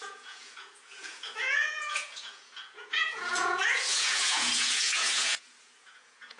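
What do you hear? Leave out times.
Wet tortoiseshell cat meowing while being bathed: three drawn-out meows that rise and fall in pitch.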